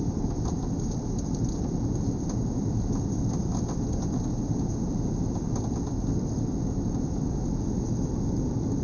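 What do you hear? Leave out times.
Steady low rumble of an airliner's engines and rushing airflow heard inside the cabin during descent.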